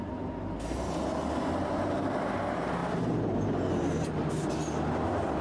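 Engine and road noise of a fire truck with an aerial platform driving past, swelling about half a second in and then holding steady. A few short clicks come about four and a half seconds in.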